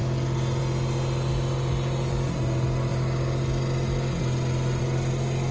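Pickup truck engine held at high, steady revs during a burnout, its rear tyres spinning in place. There are brief dips in the note every couple of seconds.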